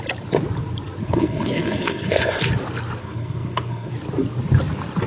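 Water lapping and splashing against a boat's side, with a few sharp knocks in the first second, the loudest about half a second in.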